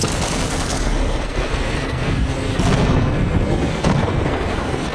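Battle gunfire: a burst of rapid machine-gun fire near the start and another shot about three seconds in, over a steady low rumble.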